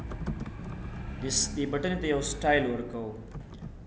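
Computer keyboard typing: a quick run of key clicks in the first second and a half, then a voice speaking briefly, louder than the keys.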